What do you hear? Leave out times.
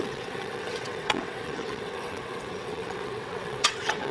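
Large pot of chicken korma being stirred with a metal ladle: the thick gravy sloshes against a steady background hiss, with about five sharp clicks of the ladle striking the pot.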